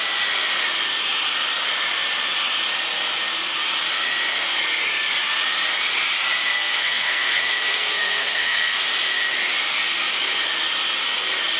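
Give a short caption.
Electric sheep shears running steadily with a high whine, clipping through a ram's wool fleece; the pitch wavers slightly as the blades meet the wool.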